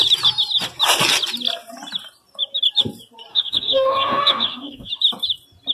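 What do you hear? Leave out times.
A brood of domestic chicks peeping: many high, overlapping cheeps in quick succession, with a couple of brief lulls.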